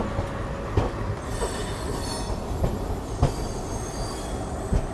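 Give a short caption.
Passenger coach's steel wheels rolling slowly over yard track, squealing in a thin, steady tone, with irregular clicks and knocks over rail joints and points.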